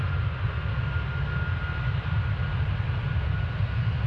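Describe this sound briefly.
Airplane taking off: engines at takeoff power, a loud steady low rumble and rushing noise with a high whine that slowly climbs in pitch.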